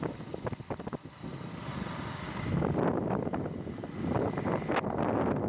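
Motorcycle running along at riding speed, with wind buffeting the phone's microphone in uneven gusts; it is louder from about three seconds in.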